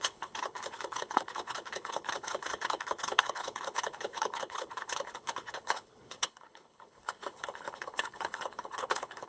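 Push-button input selector switches on a Denon PMA-770 amplifier pressed repeatedly and quickly, a rapid clatter of clicks with a brief lull about five and a half seconds in. The switches are being worked to spread freshly sprayed contact cleaner through their dirty contacts.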